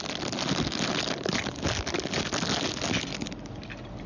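Plastic wrapper crinkling and rustling as a small plastic toy is pulled out of its bag, with a sharp click about one and a half seconds in. The crinkling dies away near the end.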